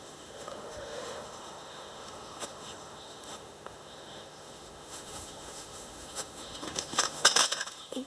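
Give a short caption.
A hooked carp being played on a bent fishing rod: quiet outdoor background with a few faint bird chirps.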